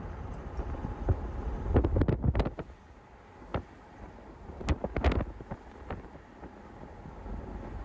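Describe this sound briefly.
Vehicle on the move: a low, steady road and engine rumble with wind buffeting the microphone, broken by a few sharp knocks and bumps.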